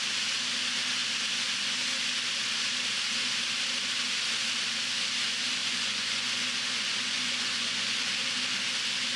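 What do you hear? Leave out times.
Steady hissing rolling noise of a long HO scale freight train, many gondolas on metal wheelsets, running around a spiral helix of nickel silver track built on a K'NEX frame, with a faint steady hum underneath.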